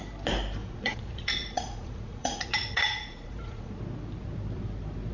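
A metal fork clinking repeatedly against a glass mixing bowl while stirring, about eight ringing clinks over the first three seconds.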